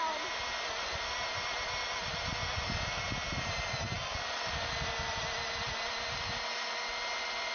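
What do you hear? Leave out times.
Battery-powered Milwaukee M18 Fuel electric chainsaw running in a cut through a log, a steady high motor whine of the chain in the wood.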